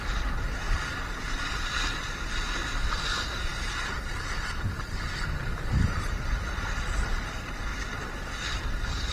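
Water rushing and splashing along the hull of a Laser 2 sailing dinghy under way in strong wind, with steady wind rumble on the microphone. There is a short low thump about six seconds in.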